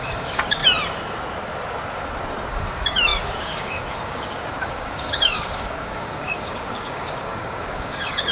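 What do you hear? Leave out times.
Wild turkeys calling faintly.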